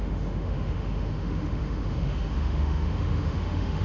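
Alstom NS-16 rubber-tyred metro train heard from inside the car as it pulls away from a station: a steady running rumble, with a low motor hum that steps up in pitch in the second half as the train gathers speed.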